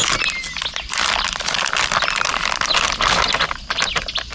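Plastic zip-lock bag crinkling and rustling in the hand as a cooked omelette is squeezed out of it onto a plate: a dense run of irregular crackles that thins out toward the end.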